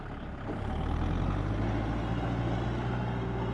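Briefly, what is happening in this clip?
Tractor engine working hard under load in deep mud, its pitch rising and falling repeatedly as it revs, with a few sudden changes in sound.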